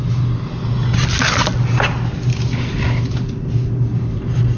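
Plastic bubble-wrap packaging rustling as a kitchen knife is unwrapped by hand, with a short sharp click about two seconds in, over a steady low hum.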